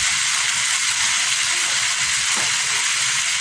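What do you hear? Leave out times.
Pork chops with onions and tomatoes sizzling steadily in an electric frying pan, with scattered clicks and scrapes of a fork and spatula turning and stirring them.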